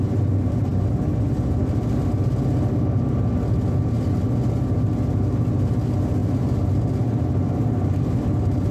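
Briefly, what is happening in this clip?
Hydrofoil's engines droning steadily at cruising speed, a loud, even low hum with no let-up.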